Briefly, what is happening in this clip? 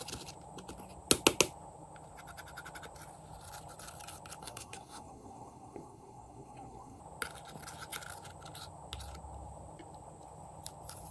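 Metal spatula tool scraping pressed eyeshadow out of palette pans, with scratching and clusters of sharp clicks and taps as the metal hits the palette and the glass tray.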